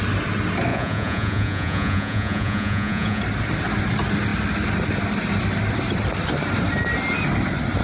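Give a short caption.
Heavy diesel earthmoving machinery running: excavators and articulated dump trucks, a steady low engine rumble with occasional knocks.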